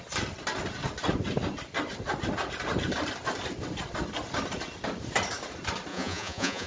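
Hand snips cutting a thin metal flashing strip, with the sheet crinkling as it is handled: an irregular run of sharp snips and crackles.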